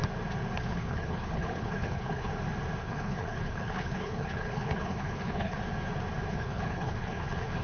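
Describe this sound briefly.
A few sharp knocks of a basketball bouncing on an asphalt court, over a steady low rumble.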